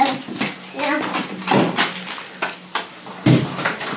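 Light scattered knocks, then a louder thump about three and a half seconds in as garbage is dropped into a plastic barrel.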